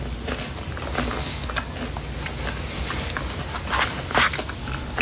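Close-up chewing of a crisp, flaky snack: faint crunches and crackles throughout, with a few sharper crunches about three and a half seconds in.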